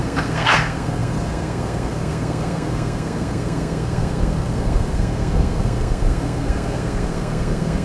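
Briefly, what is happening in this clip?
A steady low hum, with light clicks or taps.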